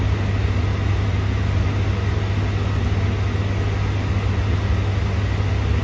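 A steady low mechanical hum with an even hiss, unchanging throughout, like a running fan or similar machine.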